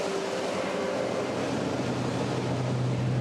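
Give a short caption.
Passenger train cars rolling past on the track: a steady rumble and rattle of wheels and cars.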